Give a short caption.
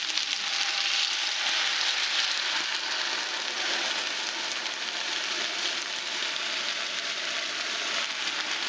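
Chicken, carrot and onion stir fry sizzling steadily in a hot frying pan as a soy-based sauce is poured in and cooks down.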